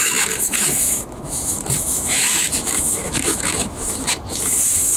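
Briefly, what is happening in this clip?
Foam insulation board being forced by hand between wooden floor joists, rubbing and scraping against the wood and under the hands in uneven passes.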